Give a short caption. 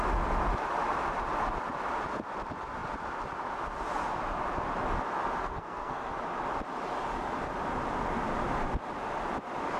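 Steady road and tyre noise with wind rushing past, heard from inside a moving car.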